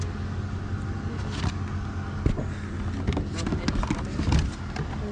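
Rustling and scattered light knocks of plush toys and other items being handled in a cardboard box, over a steady low hum.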